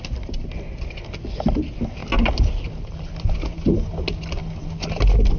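Irregular knocks, clicks and thumps on a fiberglass boat deck as a small, lively striped bass on the leader is swung and grabbed for unhooking. Two heavier thumps stand out, about two and five seconds in.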